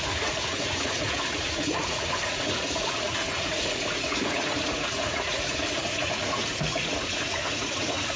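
Kitchen faucet running steadily into a plastic bowl of parboiled rice while a hand swishes the rice around in the water, rinsing the starch off it.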